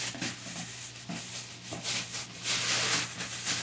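Packaging rustling in irregular strokes as a soft item is tugged out of its package by hand, loudest a little past the middle.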